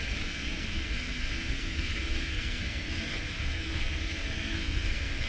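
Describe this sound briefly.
Steady rush of a tall waterfall falling close by: a dense hiss of falling water and spray over a deep low rumble.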